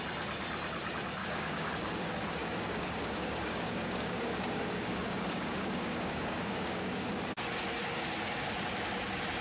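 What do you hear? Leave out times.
Sawmill saw and its engine running loudly and without a break: a dense hiss over a steady low drone.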